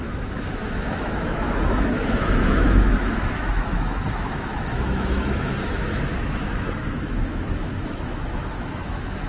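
Night-time city street traffic noise: a steady rumble and tyre hiss that swells as a car passes about two and a half seconds in, then eases.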